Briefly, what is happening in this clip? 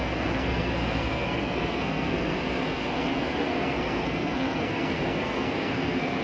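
Steady, loud drone of a ship's engine-room machinery, heard from inside the main engine's enclosed scavenge space.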